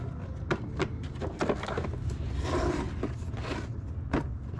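Handling noise: a scattered series of sharp clicks and knocks, with a scraping stretch about two and a half seconds in, over a steady low rumble.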